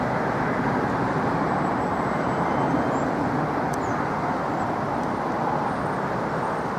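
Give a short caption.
Four-engined Airbus A380 jet engines passing low overhead on final approach, the engine tone falling in pitch as it goes by.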